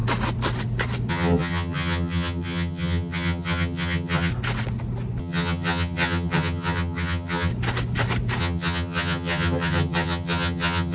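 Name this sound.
shoe buffing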